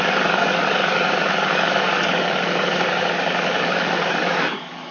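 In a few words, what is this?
lathe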